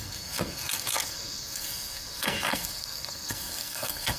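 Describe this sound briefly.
Steady high-pitched drone of insects.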